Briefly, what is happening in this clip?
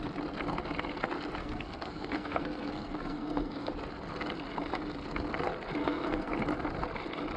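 Bicycle tyres rolling steadily over a loose gravel trail: continuous crunching and crackling of gravel under the wheels, with a few low bumps.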